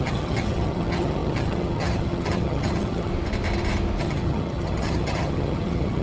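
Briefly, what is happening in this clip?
Small open vehicle driving through a rock tunnel: a steady low rumble of motor and tyres with frequent rattling clicks, echoing off the tunnel walls.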